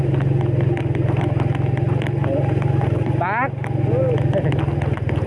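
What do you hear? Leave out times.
Yamaha Vega underbone motorcycle's single-cylinder four-stroke engine running steadily while carrying a load along a rough dirt track, with many small knocks and rattles from the bumps.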